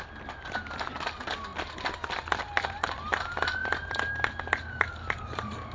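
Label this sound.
applause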